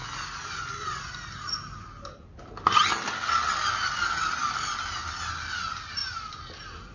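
Small toy stunt car's drive whirring with a high whine that slides down in pitch and dies away a little over two seconds in. It starts again sharply with a click about a second later and winds down once more.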